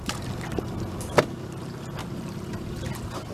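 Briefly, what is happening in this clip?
Water lapping and trickling against the hull of a flat-bottomed jon boat over a steady low rumble.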